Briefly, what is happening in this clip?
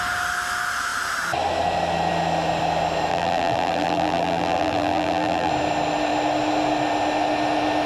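Magnetic drill press starts up and runs, its annular cutter boring through steel plate, a loud steady motor noise.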